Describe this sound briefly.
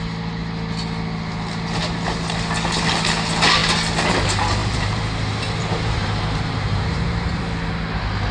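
Liebherr crawler excavator's diesel engine running steadily while it demolishes brick masonry.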